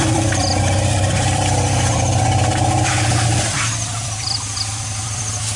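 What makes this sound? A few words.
vehicle engine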